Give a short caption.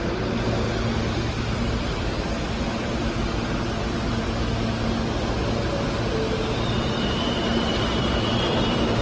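R160 subway train standing at the platform with a steady hum from its air conditioning and onboard equipment.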